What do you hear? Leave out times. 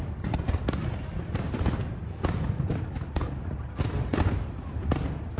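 Fireworks display.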